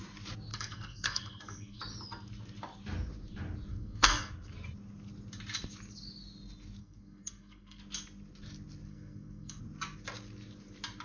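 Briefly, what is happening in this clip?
Small metal parts being handled and fitted into a steel tractor dash panel on a wooden bench: scattered clicks and clinks of a switch body, nuts and washers.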